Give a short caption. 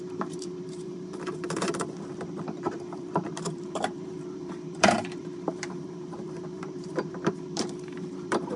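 Scattered clicks, taps and light knocks of hand work on a shower valve and its copper pipes inside a wall opening, over a steady low hum.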